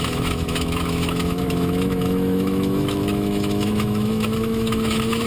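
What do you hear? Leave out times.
A historic Mk1 Mini Cooper S's A-series four-cylinder engine, heard from inside the cabin, pulling hard at rally pace.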